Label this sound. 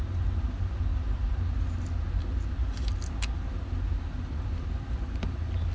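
tools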